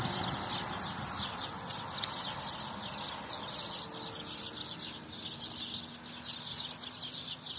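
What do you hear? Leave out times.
Goats moving and grazing close by.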